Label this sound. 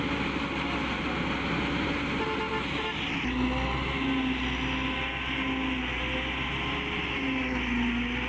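tractor engine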